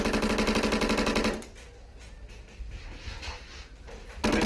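Airsoft rifle firing rapid strings of shots, about eight a second: one string of about a second and a half, then after a pause a second string starting near the end. The rate is fast enough that the other team takes it for full auto, while the shooter insists it is semi-auto.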